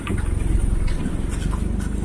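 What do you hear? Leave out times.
Gaur cropping and chewing grass: scattered soft crunches and clicks, irregular, over a low steady rumble.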